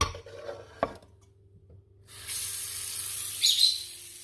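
A stainless steel pot knocks twice against the kitchen sink, then the tap is opened about two seconds in and water runs steadily into the pot. A short high chirp sounds over the running water near the end.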